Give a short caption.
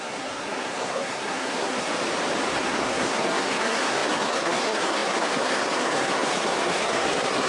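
A waterfall about 10 m high pouring into a pool: a steady rushing of falling water.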